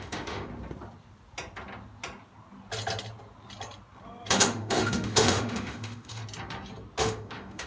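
Sheet-metal mill stand being set down and shuffled onto a welded steel mobile base: metal-on-metal clunks and scraping, with the loudest clatter about four and a half seconds in and a sharp knock near the end.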